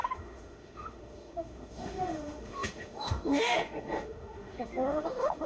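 Domestic poultry calling: scattered short clucks and calls, with a louder call just before the middle and a run of calls near the end.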